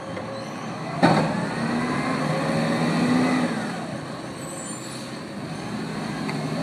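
Garbage truck's air brakes releasing with a sudden hiss about a second in, then its engine revving up with a rising pitch as the truck pulls away, fading after a few seconds.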